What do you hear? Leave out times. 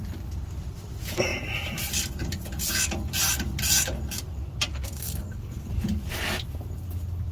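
Socket wrench working the steel bolts on a rear differential cover: scattered metal clicks and scrapes as the bolts are loosened, over a steady low hum.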